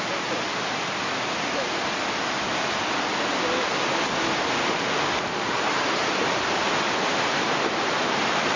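Urami Falls waterfall: a steady, even rush of falling water.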